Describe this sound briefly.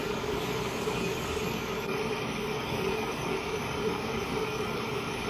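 Metal lathe running steadily while turning a long steel bar, a continuous mechanical drone with no pauses.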